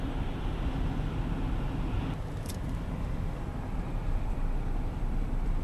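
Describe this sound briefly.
Steady low rumble of a car driving at highway speed, heard from inside the cabin: tyre and road noise.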